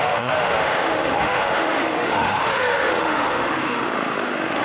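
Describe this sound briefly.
Stihl MS170 small two-stroke chainsaw carving into a wooden post.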